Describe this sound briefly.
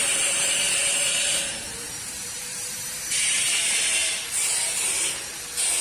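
Oxy-acetylene welding torch hissing as it welds thin steel pipe with a filler rod.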